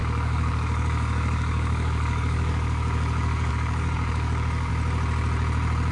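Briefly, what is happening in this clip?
Lamborghini tractor's diesel engine running at a steady speed while it pulls a rear flail mower through grass.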